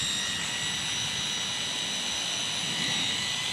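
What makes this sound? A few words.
power tool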